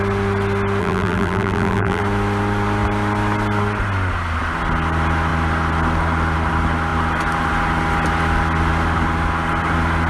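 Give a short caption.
Mazda Roadster (MX-5) exhaust note while climbing a mountain road at a steady throttle, over tyre and road noise.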